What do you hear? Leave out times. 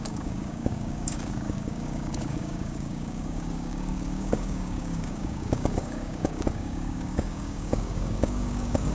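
Trials motorcycle engine running at low revs down a steep descent.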